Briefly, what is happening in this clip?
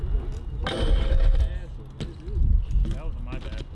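Voices calling out over a steady low rumble, with BMX bikes rolling on concrete.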